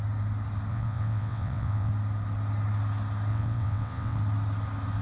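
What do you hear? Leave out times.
New Holland combine harvester running while harvesting soybeans: a steady low engine drone with a faint, steady whine above it.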